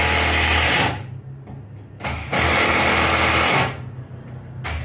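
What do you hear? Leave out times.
Cordless drill-driver running in several short bursts as it bores and drives screws into a pine bench frame.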